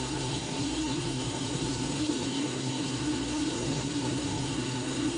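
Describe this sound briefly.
CNC router spindle spinning up.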